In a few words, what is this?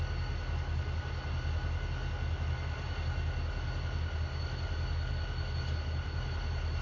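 diesel locomotive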